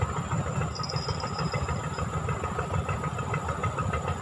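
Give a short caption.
An engine running steadily with a fast low throb, unseen from the riverbank.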